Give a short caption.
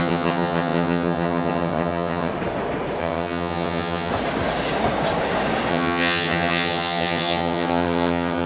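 A train running on the rails.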